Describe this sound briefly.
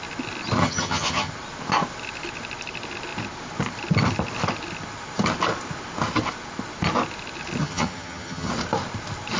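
Kitchen knife cutting raw white fish fillet on a cutting board: irregular knocks of the blade against the board, some sharper than others, spaced unevenly.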